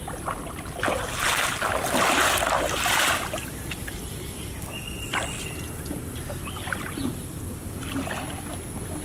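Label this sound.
water splashing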